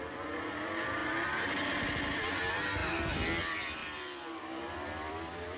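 MotoGP racing motorcycles' four-cylinder engines revving hard, several at once, their pitch climbing and falling as the throttles are blipped and opened.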